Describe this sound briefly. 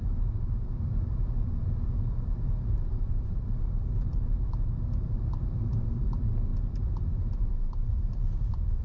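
Steady low rumble of a car on the move, engine and road noise as picked up by a dash cam inside the car, with faint ticks here and there.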